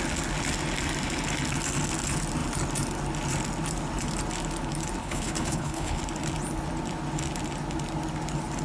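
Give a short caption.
Several magnet-tipped ball-bearing fidget spinners whirring and rattling with irregular clicks as the magnets drive their neighbours into spinning.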